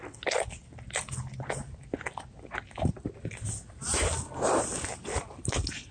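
Close-up sounds of someone eating fast food: chewing and biting, with scattered crisp clicks and smacks, the sharpest one near the end.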